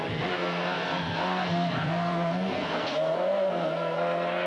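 Peugeot 205 rally car engine running hard at high, fairly steady revs, the pitch easing briefly and climbing again, over a hiss of tyres on the loose, dusty road.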